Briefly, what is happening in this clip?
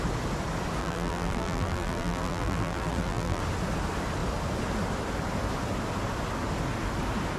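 Waterfall's rushing water, a steady, loud roar of falling water.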